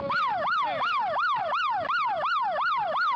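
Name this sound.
siren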